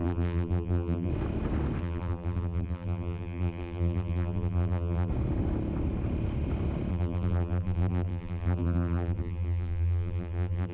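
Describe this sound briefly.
Motorcycle engine running at road speed under heavy wind buffeting on the microphone.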